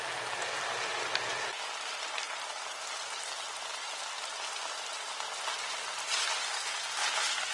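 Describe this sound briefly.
Soy-sauce and sake braising liquid bubbling hard around chicken wings in a frying pan: a steady simmering crackle with sharper pops now and then, as the sauce reduces.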